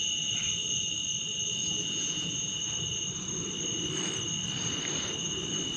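Night chorus of crickets: a steady, high trilling at a few fixed pitches that holds throughout, over a low background rumble.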